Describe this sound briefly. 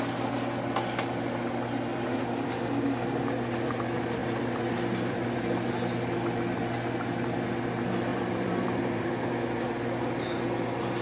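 A steady electrical hum of a kitchen appliance, with faint voices underneath.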